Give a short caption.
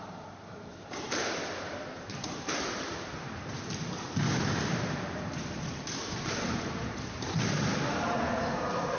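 Squash rally: a run of sharp smacks as the ball is struck by rackets and hits the court walls.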